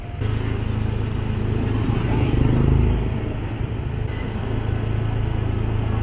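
Street traffic: a motor vehicle's engine running close by over a steady street din, suddenly louder a little after the start and loudest about one and a half to two and a half seconds in.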